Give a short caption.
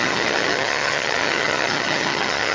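Dyson Ball Animal 2 upright vacuum cleaner running steadily as it is pushed over a hardwood floor, a constant whir with a faint high whine.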